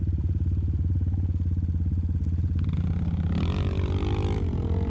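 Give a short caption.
Enduro dirt bike engines running.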